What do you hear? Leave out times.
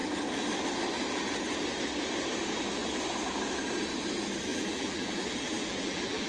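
Freight cars of a mixed freight train rolling steadily past, wheels running on the rails in a continuous rumble.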